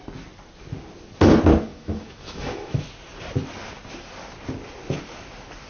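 Risen yeast dough being kneaded by hand on a floured silicone mat: soft dull thumps and rubbing, about one or two a second. A single louder thump comes about one and a half seconds in.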